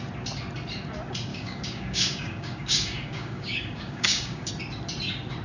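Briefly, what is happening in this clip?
Soft close-up sounds of a woman kissing and nuzzling a yellow-naped Amazon parrot: about a dozen short, soft, hissy sounds scattered through, with a few sharp clicks among them.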